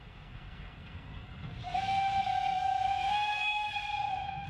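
Steam whistle of the OKz32-2 steam tank locomotive blowing one long blast that starts about two seconds in with a rush of steam hiss, its pitch rising slightly, over the low rumble of the approaching train.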